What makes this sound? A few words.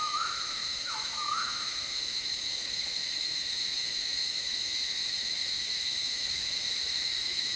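insect chorus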